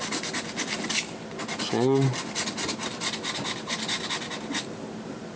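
A scratch-off lottery ticket being scratched in a quick run of dry, rasping strokes, which stop near the end.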